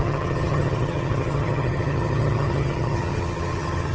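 Honda BF90D four-stroke outboard engine running steadily on flush water, tested after a new water pump install, with its telltale squirting a steady stream that shows the pump is moving cooling water.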